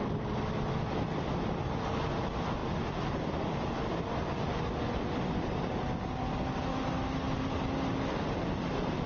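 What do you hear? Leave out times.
2001 Yamaha R1's inline-four engine pulling at high speed under heavy wind roar on the helmet microphone.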